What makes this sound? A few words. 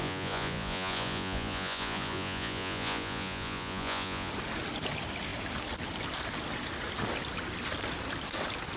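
stream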